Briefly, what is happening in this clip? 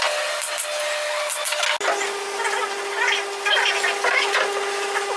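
Wooden parts of a folding chair knocking and rubbing against each other and the workbench as the frame is handled and fitted together: a run of irregular short knocks.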